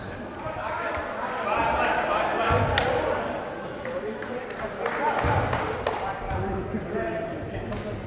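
A few scattered basketball bounces on a hardwood gym floor, heard under the chatter and shouts of the crowd and players echoing in the gymnasium.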